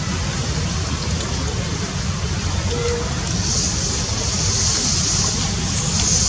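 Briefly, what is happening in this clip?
Outdoor ambience.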